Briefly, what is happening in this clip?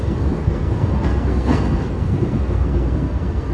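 Freight cars (an autorack, a covered hopper and tank cars) rolling past with a steady low wheel rumble.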